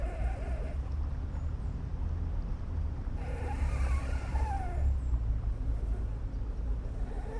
All. Jules Guesde, Toulouse, France - Turbine qui couine
Quand ça coince, ça couine. Voici le son d'une turbine de fontaine obstruer par des feuilles. Un son cocasse !
Enregistré avec:
Neumann KM184 ORTF
ZoomF6
France métropolitaine, France, 5 September 2022, 10:33